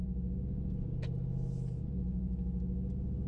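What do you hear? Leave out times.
Cammed 5.3-litre V8 of a Chevrolet Silverado with long-tube headers, heard from inside the cab while driving: a steady low drone.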